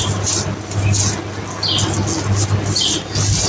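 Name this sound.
dough kneading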